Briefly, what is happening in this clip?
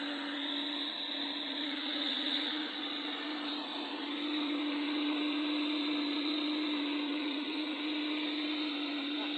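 Brass pressure blowtorch burning with a steady rushing hiss as its flame singes the hair off a goat carcass.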